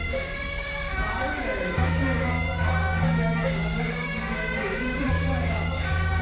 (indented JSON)
{
  "title": "National Taiwan Museum, Taipei City - Traditional temple festivals",
  "date": "2013-11-16 12:15:00",
  "description": "Traditional temple festivals, Ceremony to greet the gods to enter the venue, Binaural recordings, Zoom H6+ Soundman OKM II",
  "latitude": "25.04",
  "longitude": "121.52",
  "altitude": "21",
  "timezone": "Asia/Taipei"
}